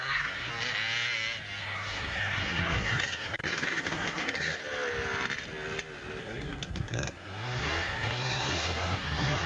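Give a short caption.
Motocross motorcycle engines revving hard as the bikes pass, the pitch rising and falling with the throttle.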